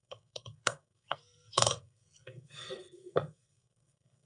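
Small pen-style electric screwdriver driving tiny screws into a laptop's chassis: a short whir whose pitch rises and then holds about a second in, among sharp clicks and knocks of the bit and screws against the plastic case.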